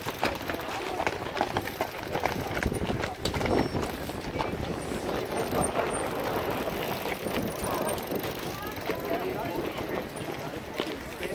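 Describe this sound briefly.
Many young people's voices chattering at once in a walking group, with footsteps scuffing and crunching on a dirt and gravel path.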